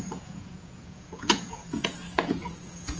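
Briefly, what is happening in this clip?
Irregular clicks of a computer mouse and keyboard keys, a few at a time with pauses.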